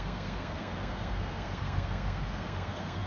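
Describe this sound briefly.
Steady background hiss with a few faint clicks of tools working on a diesel engine's rocker gear while the tappet clearances are set with spanner and feeler gauge.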